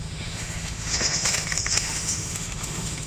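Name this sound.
water splashing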